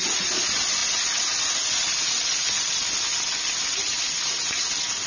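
Chopped onion freshly added to hot oil in an aluminium kadai, sizzling with a steady frying hiss that eases slightly. A couple of faint ticks come near the end.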